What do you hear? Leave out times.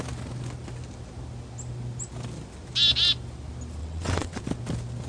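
Black-capped chickadee calling.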